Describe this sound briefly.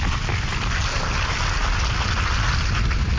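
Wind rushing over the microphone during a fast downhill mountain-bike descent, with irregular knocks and rattles from the bike over rough ground.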